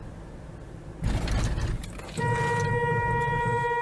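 A car horn held for about two seconds, starting about halfway through, over low road and engine rumble. Just before it, about half a second in, there is a short loud noisy burst.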